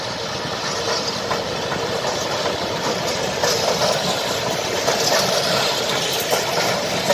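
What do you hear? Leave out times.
Freight train of container flat wagons rolling past behind an electric locomotive: a steady rumble and clatter of steel wheels on the rails.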